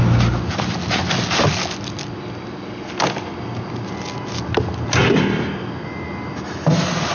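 Refrigerator door pulled open with a rattle and low hum, followed by scattered sharp clicks and knocks of things being handled. The loudest is a pair of clunks about five and a half seconds in.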